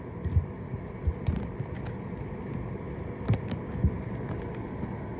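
A kitten pawing at water in a ceramic bowl: scattered soft, low thumps and a few light clicks from paws slapping the water and knocking the bowl, over a faint steady hum.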